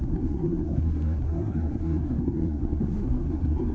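Steady low rumble inside an aerial tramway cabin as it travels down the haul cable.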